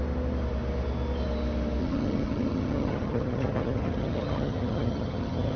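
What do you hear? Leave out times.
Compact crawler excavator's diesel engine running steadily while the boom and bucket dig, its hum and whine stepping slightly up and down in pitch now and then as the hydraulics are worked.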